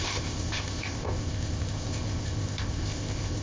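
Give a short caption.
Food frying in a steel pot over an open wood fire, with a spoon scraping and clinking against the pot at irregular moments as it is stirred.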